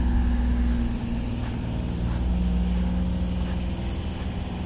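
An engine running steadily at low speed, a low hum whose pitch shifts a little about a second in. A thin, steady high-pitched whine runs over it.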